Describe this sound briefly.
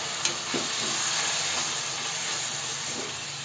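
Onion, tomato and spice masala sizzling in oil in a metal kadhai just after a splash of water was added, stirred with a wooden spatula that scrapes the pan a few times. The sizzle slowly dies down as the water cooks off over low heat.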